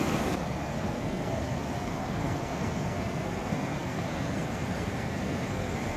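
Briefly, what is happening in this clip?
Fast-flowing river rushing over rapids and small cascades.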